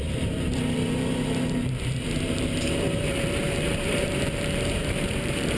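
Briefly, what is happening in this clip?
Dodge Challenger SRT8's Vortech-supercharged V8 engine heard from inside the cabin, pulling hard on track. The pitch climbs and falls repeatedly through gear changes and lifts.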